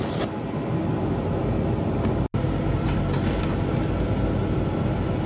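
Laser engraver at work on a tumbler: a high hiss with machine hum stops abruptly about half a second in. After that only the steady rush of a fume-extractor fan remains, with a few faint ticks. The sound drops out for an instant about two and a half seconds in.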